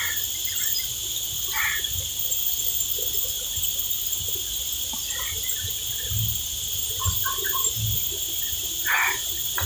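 Steady chorus of insects shrilling in several high-pitched bands, with a few short animal calls, once about one and a half seconds in and again near the end.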